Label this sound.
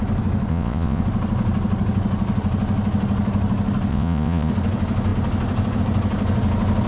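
truck engine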